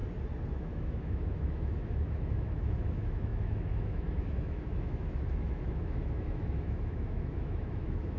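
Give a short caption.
Steady low rumble of a car driving at highway speed: tyre and engine noise that holds even throughout.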